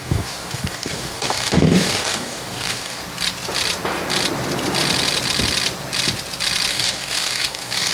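Cloth rustling as a football jersey is pulled on over the head, with a few sharp knocks and a dull thump in the first two seconds and longer stretches of rustle in the second half.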